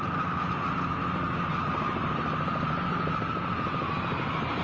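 Boeing 727 jet airliner's three Pratt & Whitney JT8D turbofan engines running with a steady high whine over a rushing roar as the jet lands.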